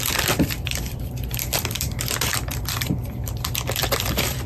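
Plastic cello wrapper of a trading-card pack being torn open and crinkled in the hands: a run of quick crackles, busiest in the first second, then quieter as the cards come out.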